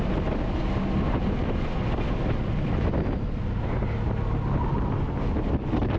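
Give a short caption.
Subaru WRX STI's turbocharged 2.5-litre flat-four engine under hard track driving, heard from inside the cabin, its note climbing and dropping repeatedly as the car accelerates and slows. Road and wind rush run steadily underneath.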